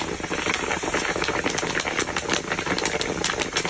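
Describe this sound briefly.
Popcorn popping in hot oil in a large iron wok: a steady sizzle packed with rapid pops that grow denser and a little louder as the batch fills the pan.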